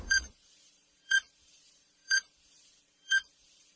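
Countdown timer on an improvised bomb beeping: four short, identical high beeps, one each second, counting down to detonation.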